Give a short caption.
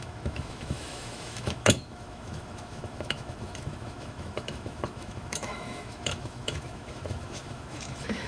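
Clicks, taps and scrapes of a metal fire-extinguisher mounting bracket and its coarse-threaded screws being handled and fitted into drywall.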